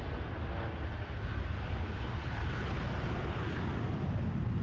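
Rocket truck racing down the runway under full power: a loud, steady rushing noise that grows heavier toward the end, mixed with the engine of a stunt plane flying alongside.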